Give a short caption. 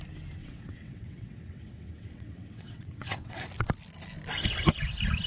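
Low steady hum of a small skiff's electric trolling motor.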